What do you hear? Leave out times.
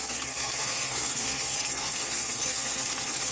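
Steady machinery hiss with a faint even hum, without any stitching rhythm.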